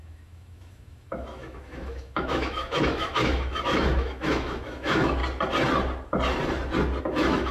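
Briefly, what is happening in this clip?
Plastic paint scraper drawn in short, repeated strokes over a wooden door, lifting several coats of old paint softened by chemical stripper.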